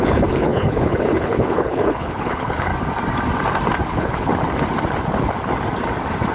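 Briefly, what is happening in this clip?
Steady road and wind noise from a moving car, with wind buffeting the microphone.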